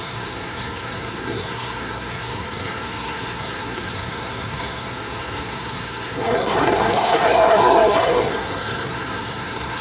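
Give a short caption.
Approaching Norfolk Southern diesel locomotive's multi-chime air horn sounding the grade-crossing signal: two long blasts, one short.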